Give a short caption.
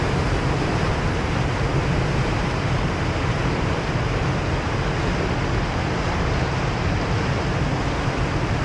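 Steady rush of churning water in a wastewater treatment plant's aeration tanks.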